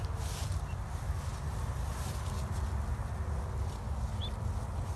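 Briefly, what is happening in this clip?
A flock of 15-week-old guinea fowl calling softly as they move through dry grass and brush, with scattered crackles of dry stems and a steady low rumble throughout.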